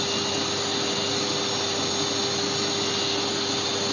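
Steady drone of a running electric motor in the workshop, even throughout, with a constant hum tone and no cutting going on.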